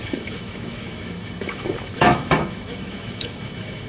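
A man drinking from a glass bottle, with quiet swallowing and small clicks, then two short sharp throat sounds about two seconds in, the second one smaller.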